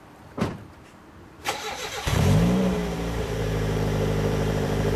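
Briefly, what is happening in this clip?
Mitsubishi Lancer engine heard at the exhaust tailpipe.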